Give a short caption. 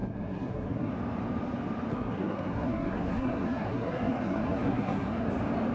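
Tram running along street tracks, heard from inside the car.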